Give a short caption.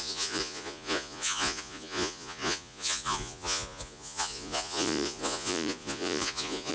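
Close-miked crunching of ice cubes being bitten and chewed.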